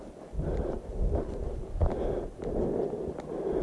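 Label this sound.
footsteps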